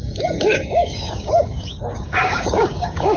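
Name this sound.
dog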